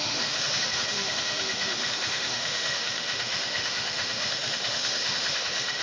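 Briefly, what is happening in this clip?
Air-cooled motorcycle engine idling steadily, with an even, rapid firing rhythm.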